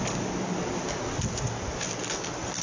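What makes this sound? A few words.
cat toy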